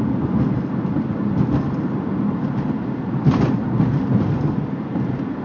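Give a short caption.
Road and tyre noise inside a Toyota Prius cabin at about 45 mph: a steady low rumble.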